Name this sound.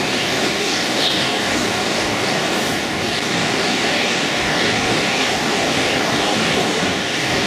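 river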